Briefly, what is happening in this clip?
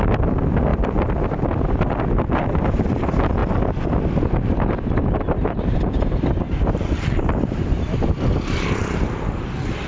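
Wind rushing over the microphone with the steady running of a Yamaha NMAX single-cylinder scooter engine underneath, while riding at about 30 to 40 km/h.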